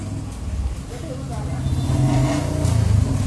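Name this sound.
motor vehicle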